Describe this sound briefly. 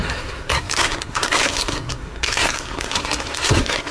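Plastic packaging bag crinkling and tearing as gloved hands unwrap a hydraulic solenoid valve.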